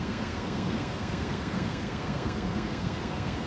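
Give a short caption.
Steady rushing of a mountain stream running over rocks.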